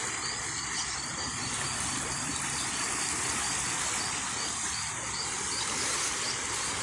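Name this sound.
stream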